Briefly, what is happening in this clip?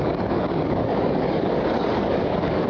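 Steady wind buffeting the camera microphone during a tandem parachute descent under an open canopy.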